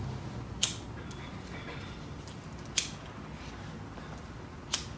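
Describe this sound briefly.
Leather tool roll being handled and its pockets felt: quiet rubbing of the leather broken by about six short, sharp clicks at irregular intervals.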